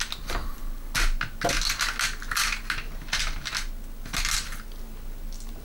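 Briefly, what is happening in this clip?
Board-game pieces and coins clicking against each other and a compartmented plastic tray as they are picked out by hand: a scatter of light, irregular clicks.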